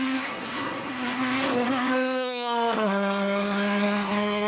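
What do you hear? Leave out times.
Rally car engines at high revs as the cars accelerate away, the pitch climbing through each gear and dropping sharply at the shifts and lifts, several times over.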